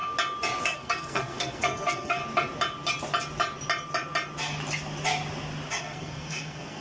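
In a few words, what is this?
hammer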